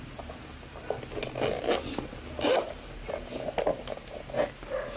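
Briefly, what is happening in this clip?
Zipper of a hard-shell EVA bicycle top-tube bag being run open, in a series of short scraping zip strokes with clicks as the shell is handled.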